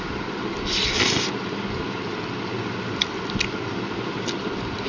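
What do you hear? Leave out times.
Steel fork and spoon working through a plate of noodles.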